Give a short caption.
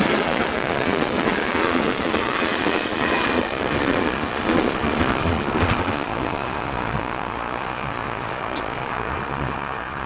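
Locomotive-hauled passenger train's coaches rolling over the level crossing, their wheels clacking over the rail joints.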